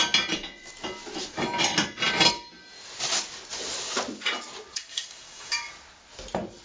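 Sunex 3-ton steel jack stands being handled and set down among cardboard packing: irregular metallic clanks and clinks, some briefly ringing, mixed with cardboard scraping and rustling.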